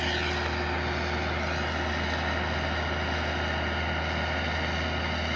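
Excavator diesel engine running steadily at constant speed, a low drone that stays at one pitch, with a short click just after the start.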